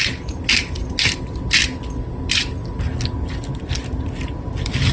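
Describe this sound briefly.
Pepper mill grinding black pepper.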